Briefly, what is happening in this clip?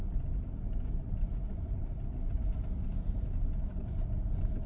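SsangYong Rexton Sports Khan pickup running slowly.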